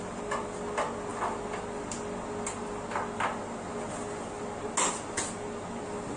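Scattered small clicks and taps of wires and plastic parts being handled while wiring a relay board in a junction box, with one sharper click about five seconds in. A faint steady hum runs underneath.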